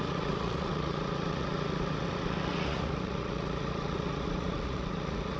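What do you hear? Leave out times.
Motorcycle engine running at a steady, unchanging pitch.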